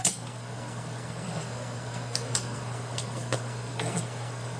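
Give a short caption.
Small hand tools clicking and tapping at an ECU circuit board during soldering work.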